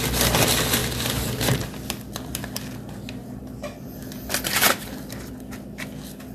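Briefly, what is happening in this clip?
Crackly rustling of dry cracker-and-Parmesan crumbs and the crinkling aluminium foil lining of a baking pan as the topping is pressed and spread by hand, in many short irregular bursts.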